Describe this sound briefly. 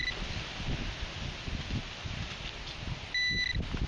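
Handheld metal-detecting pinpointer beeping with a high, steady tone as it is pushed through loose soil in a dig hole.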